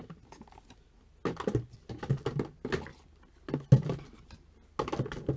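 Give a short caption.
Plastic roll-on deodorant bottles, cardboard product boxes and a glass bottle being picked up and set down on a tabletop.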